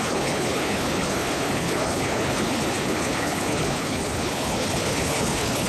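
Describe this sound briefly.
Waterfall and the rocky creek below it, a steady, even rushing of falling and tumbling water.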